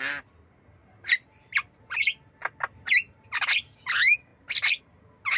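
Javan myna calling: one harsh rasping note, then a quick run of about ten short, sharp squawks and whistled notes, several sliding down in pitch.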